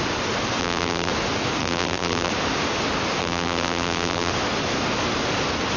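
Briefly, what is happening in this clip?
A large waterfall pouring down onto boulders and cascading over rocks: a loud, steady rush of falling water.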